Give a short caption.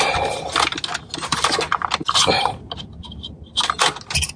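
Plastic clicking, scraping and creaking as a screwdriver and a plastic pry tool work the trim bezel's clips loose from the stock 2008 Toyota Tacoma head unit's metal chassis. The sounds come in irregular bursts, with a few sharper clicks standing out.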